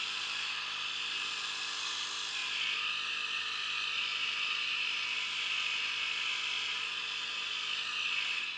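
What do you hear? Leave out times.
ATV engine running hard under throttle while the quad spins doughnuts in the snow.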